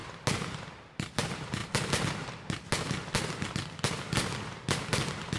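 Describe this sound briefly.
Triplex TXB401 Blizzard fireworks battery firing.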